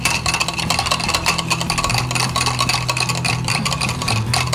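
Wire balloon whisk beating ghee and water in a ceramic bowl: a rapid run of clicks and scrapes as the wires hit the bowl, while the mixture is whipped into a fluffy, cream-like paste.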